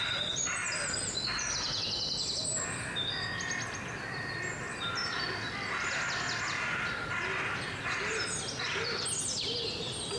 Avenue Nekkersgat, Uccle, Belgique - finally peace 5
Région de Bruxelles-Capitale - Brussels Hoofdstedelijk Gewest, België - Belgique - Belgien, 22 March 2020